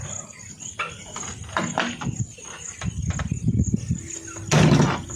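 Steady high insect chirring, with scattered knocks and a louder thump about four and a half seconds in.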